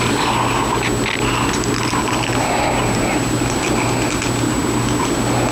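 A cat rubbing his face along a vented round hairbrush, with faint scratchy clicks from the bristles dragging through fur and his claws catching in the brush's holed barrel, over a steady low hum.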